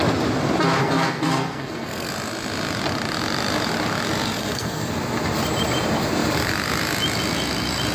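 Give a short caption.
Small tilting-drum concrete mixer turning, its load of sand, gravel and mortar churning in the drum.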